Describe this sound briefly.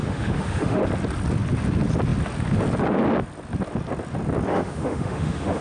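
Wind buffeting the microphone of a camera riding on a mountain bike, over the steady rumble and frequent small knocks and rattles of the bike rolling over a bumpy dirt track.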